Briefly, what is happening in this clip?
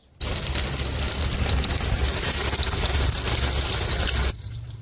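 Shami meat patties sizzling and crackling in hot oil in a pot, in two loud stretches that start and stop abruptly, with a quieter gap in between.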